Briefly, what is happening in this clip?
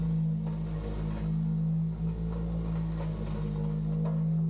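Heavy equipment engine running under load while working gravel.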